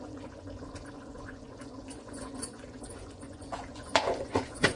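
Dried fenugreek leaves (kasuri methi) crushed by hand over a pan of simmering curry, crackling lightly over a steady low hum, with a few louder scraping strokes about four seconds in.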